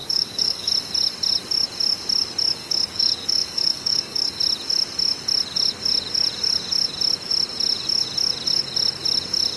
田份橋, 桃米巷, 埔里鎮 - Insects sounds
In the fields, Insects sounds
Zoom H2n MS+XY
Nantou County, Puli Township, 水上巷, 18 April 2016, ~19:00